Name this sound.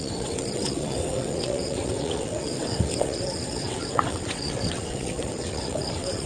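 cricket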